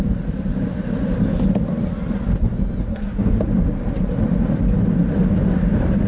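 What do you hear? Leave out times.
Steady wind and road noise on a bicycle-mounted action camera's microphone while riding at about 23 mph in a bike-race bunch.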